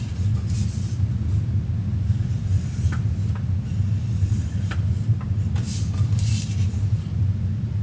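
Pencil scratching on paper in a few short strokes, over the steady low rumble of a moving sleeper train, with a few faint clicks.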